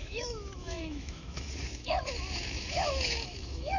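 Children's voices making short, wordless calls that fall in pitch, four of them, over a steady low rumble.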